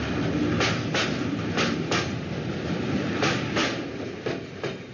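Railway wagons rolling over rail joints: pairs of sharp clicks from the wheels, four pairs in all, over a steady low rumble.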